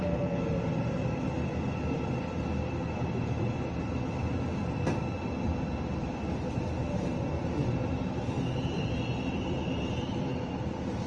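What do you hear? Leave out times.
Seoul Subway Line 4 electric train braking into a station.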